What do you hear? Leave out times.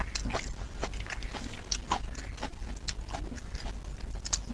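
Close-miked chewing of pork leg meat and rice, with frequent irregular mouth clicks.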